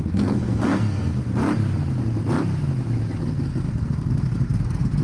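Yamaha V-Max 1200 V4 motorcycle engine revved in four quick, sharp throttle blips during the first couple of seconds, then settling to a steady idle.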